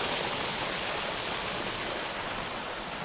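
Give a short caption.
Small waterfall spilling over rocks into a stream.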